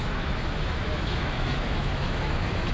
Ln., Minzu Rd., Zhongli Dist. - Fruit wholesale business district
Fruit wholesale business district, traffic sound
Taoyuan City, Taiwan, 27 June 2017